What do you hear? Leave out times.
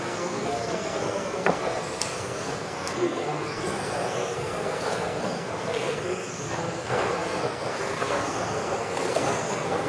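Several radio-controlled racing cars running on a hall track, with high motor whines rising and falling as they speed up and slow down over a steady echoing bed of tyre and motor noise.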